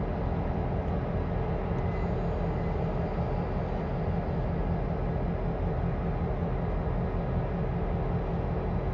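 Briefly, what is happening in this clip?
EMD diesel locomotives on a passenger excursion train (an F9A leading, with an F7B and an SD50-2 behind) running with a steady low engine drone as the train rolls slowly through a curve.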